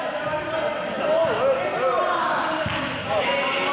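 Group of people talking and moving about on a sports hall floor, trainer soles squeaking in short wavy chirps, with a dull thump about three seconds in, all echoing in the large hall.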